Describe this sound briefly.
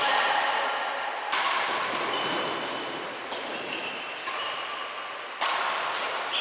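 Badminton rally.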